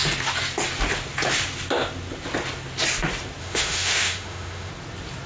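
Kitchen handling noises: several short scraping and rustling sounds, with a sharp click about one and a half seconds in, as things are picked up and set down at the counter.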